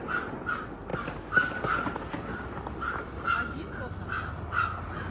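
Crows cawing in a continuous rapid series, about two to three harsh calls a second.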